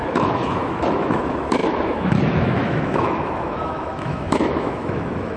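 Tennis balls struck by racquets and bouncing on the court, a few sharp hits spaced a second or more apart, each echoing in a large indoor tennis hall.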